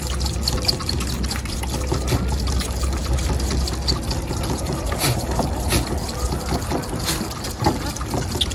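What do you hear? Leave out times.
A row of goat kids sucking and slurping milk from bottles on a rack feeder: a continuous wet smacking and gulping made of many quick clicks.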